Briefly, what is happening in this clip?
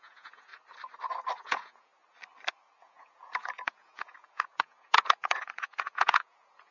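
Handling noise on a quadcopter's onboard camera: irregular clicks, scrapes and rustles as a hand grips the landed drone and fingers rub across the camera and frame.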